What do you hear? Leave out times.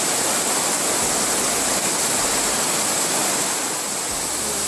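Rushing water of a rocky jungle stream cascading over boulders.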